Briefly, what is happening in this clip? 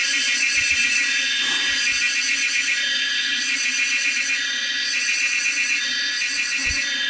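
Honeybee swarm humming steadily around its cluster. A louder, high-pitched pulsing trill comes and goes in bursts over the hum.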